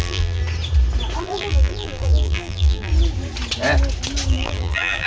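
Roosters crowing: one crow trails off at the start and another loud crow begins near the end, with quieter chicken clucking in between.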